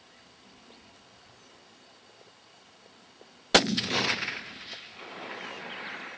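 A single hunting rifle shot about three and a half seconds in, followed by a long rolling echo that swells again and fades over about three seconds.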